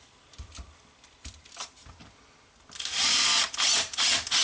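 Light clicks of handling, then about three seconds in a Würth power screwdriver drives a screw through the turntable bearing plate into an oak board: a half-second run followed by three short bursts as the screw is snugged down.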